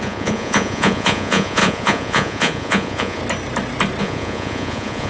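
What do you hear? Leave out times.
A hand hammer strikes the steel pins and links of an excavator bucket joint.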